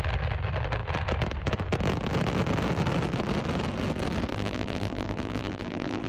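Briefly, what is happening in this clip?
About 4,000 fireworks set off at the same time.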